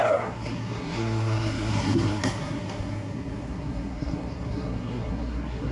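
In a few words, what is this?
dog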